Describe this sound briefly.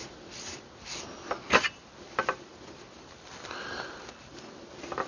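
Steel wool scrubbing back and forth over a wet, rusty steel axe head in quick, even strokes, pressed hard to take off surface rust.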